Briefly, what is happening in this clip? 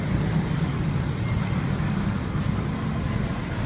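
Street traffic noise.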